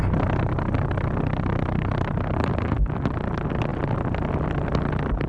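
Kicker Comp 15-inch subwoofer playing loud bass in a car: a steady low drone with a dense, noisy buzz over it that drops off near the end.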